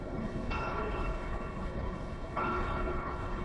Seminární zahrada, Horní, Horní Brána, Český Krumlov, Czechia - Night Bells in Český Krumlov
Recording of bells from observation platfrom/view point Seminární zahrada.
Jihozápad, Česká republika, 18 August, 22:51